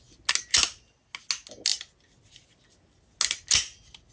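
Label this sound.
crimping pliers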